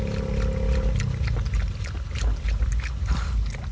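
A dog lapping water from a small glass held in a hand: a run of quick, irregular wet licks, several a second. It is drinking eagerly because it is thirsty.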